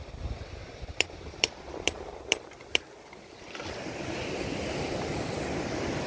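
Five sharp hammer strikes on rock, about two a second, each with a brief metallic ring. About four seconds in, a steady rushing noise of wind or surf comes up.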